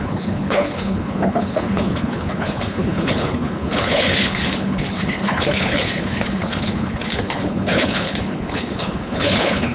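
Ice cubes clinking and rattling against glass and metal as they are scooped from an ice bucket and tipped into a glass of tea: scattered sharp clinks, with a denser, louder rattle about three and a half seconds in.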